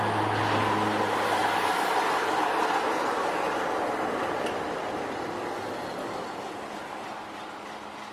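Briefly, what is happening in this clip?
Class 45 'Peak' diesel locomotive's Sulzer 12LDA28-B twin-bank engine running with a steady deep hum.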